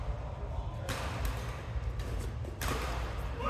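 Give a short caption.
Badminton rackets hitting a shuttlecock in a doubles rally.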